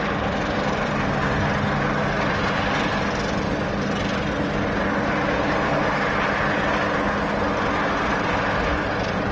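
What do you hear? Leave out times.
Steady drone of the research vessel Yashio's engines as the ship turns in place, with a held low hum throughout.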